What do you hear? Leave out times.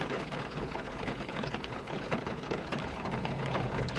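Rain drumming on a car's roof and windows, heard from inside the cabin as a dense, steady patter.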